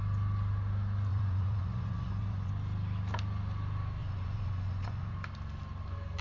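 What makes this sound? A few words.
engine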